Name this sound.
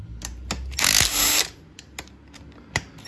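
ratchet wrench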